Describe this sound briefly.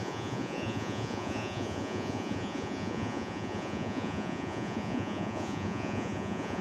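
LHB passenger coaches of an express train rolling past on the rails: a steady, fairly loud rumble of wheels on track with brief, faint high wheel squeals now and then.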